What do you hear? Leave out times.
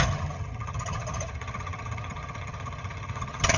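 Swaraj 4WD tractor's diesel engine running under load as it pulls a heavily loaded straw trolley through deep mud.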